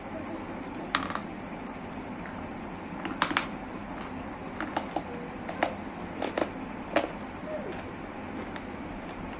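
Scattered sharp clicks and small cracks, about ten of them and a few in quick pairs, over a steady background hiss.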